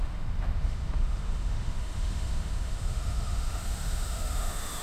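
Electric motor and propeller of a 1200 mm GeeBee RC model plane whining in flight. The pitch rises about three to four seconds in as it comes closer, then drops near the end. Wind rumbles on the microphone underneath.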